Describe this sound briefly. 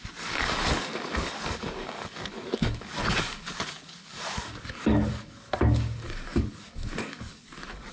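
Irregular rustling and crinkling, with scattered sharp knocks, as of things being handled at close range.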